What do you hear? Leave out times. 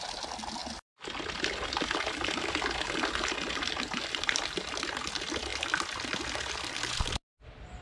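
Fountain water splashing and trickling steadily into a stone basin, with two brief gaps where the sound drops out.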